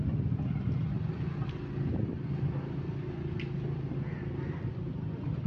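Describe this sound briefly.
Motorcycle engine running steadily close by at low speed, a fast even putter.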